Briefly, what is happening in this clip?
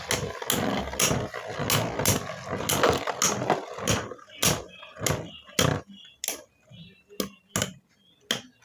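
Two Beyblade Burst spinning tops battling in a plastic stadium.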